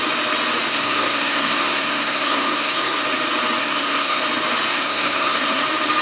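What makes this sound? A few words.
drill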